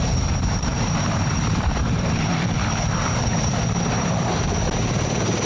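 Erickson Air-Crane (Sikorsky S-64 Skycrane) heavy-lift helicopter lifting off and climbing into a low hover. A steady, rapid rotor beat runs under a high, steady turbine whine.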